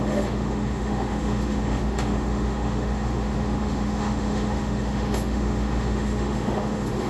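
Steady hum of a running kitchen appliance or fan: one constant mid-pitched tone over a low drone.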